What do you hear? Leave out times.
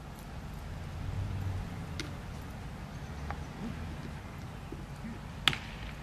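A steady low rumble of outdoor background noise.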